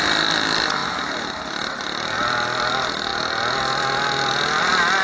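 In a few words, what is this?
go-kart engine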